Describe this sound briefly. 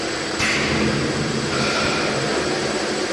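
Hesketh steam winding engine, a 500 horsepower twin-cylinder winder built by Worsley Mesnes of Wigan, running with a steady rushing noise.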